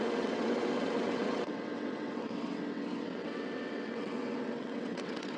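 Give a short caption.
Kubota compact tractor's three-cylinder diesel engine running with its PTO-driven post hole auger turning, the auger working in and out of a freshly dug hole in dense clay soil.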